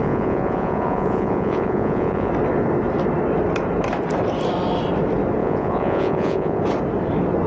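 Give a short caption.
Loud, steady machinery drone in a ship's pump room.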